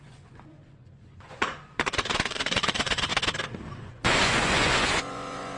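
A few single metal knocks, then about two seconds in a fast run of sharp taps lasting under two seconds: a new ball bearing being driven into a Yamaha Mio's final-drive gear case with a metal drift. This is followed by a loud hiss for about a second and then a steady hum with several held tones.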